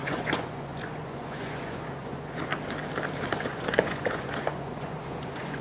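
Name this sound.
batter mixing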